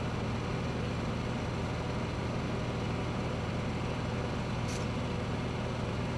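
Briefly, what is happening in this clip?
A small engine running at a steady drone.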